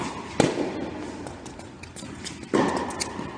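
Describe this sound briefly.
Tennis ball struck by rackets and bouncing on a hard indoor court during a rally: about five sharp pops, each ringing on in the echo of a large hall.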